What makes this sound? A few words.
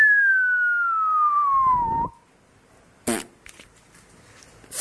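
whistle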